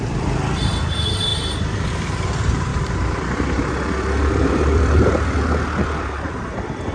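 Riding on a motorcycle: the engine runs with road and wind noise. A brief high-pitched tone sounds about a second in, and a louder low rumble swells about two-thirds of the way through, then fades.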